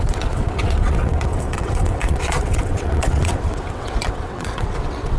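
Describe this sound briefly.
Irregular light clicks and taps of a small screwdriver and fingers working on parts inside an open sheet-metal rack case, with a low handling rumble underneath.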